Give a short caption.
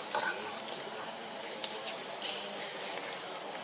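Steady, unbroken high-pitched drone of an insect chorus.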